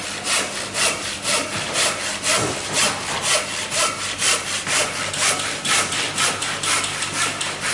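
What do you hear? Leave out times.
Handsaw cutting timber in regular back-and-forth strokes.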